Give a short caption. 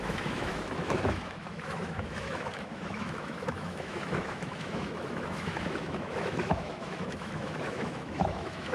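Kayaks pushing out through small surf: a steady rush of waves and moving water, with irregular splashes of water against the hull and paddle blades.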